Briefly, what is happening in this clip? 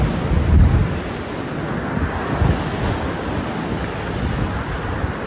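Surf breaking on the shore in a continuous wash, with wind buffeting the microphone now and then.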